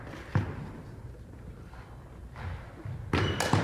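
Cricket ball and bat in a gymnasium: a single thud about half a second in. Near the end comes a quick cluster of sharp knocks as the delivery bounces on the hardwood floor and meets the bat.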